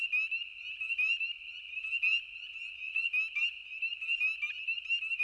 Concession Road 17 E, Tiny, ON, Canada - Peepers - Tiny Township - Concession Road 17East
Roadside recording of spring peepers in ditch beside the road. Night recording less than 1hr after sunset. At 00:42 sec coyotes can be heard in the distance. No post processing.
25 April 2019